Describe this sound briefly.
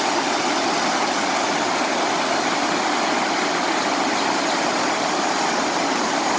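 River rapids: whitewater rushing steadily over granite boulders and slabs.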